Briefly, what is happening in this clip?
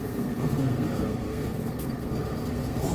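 Steady low drone of a ship's engines and machinery, heard inside a cabin of a platform supply vessel.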